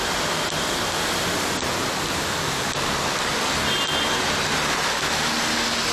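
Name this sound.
traffic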